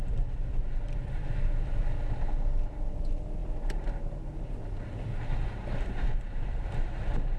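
Vehicle driving over snow and mud, heard from inside the cabin: a steady low engine and tyre rumble, with a few small knocks and clicks.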